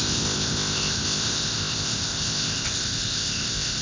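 Steady background hiss with no distinct sounds standing out.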